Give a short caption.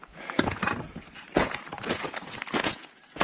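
Footsteps crunching on loose stones and gravel, irregular and growing fainter as the walker moves away.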